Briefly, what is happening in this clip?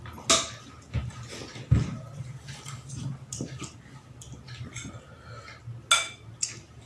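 Ceramic tableware clinking and knocking on a table: a bowl and plate handled during a meal.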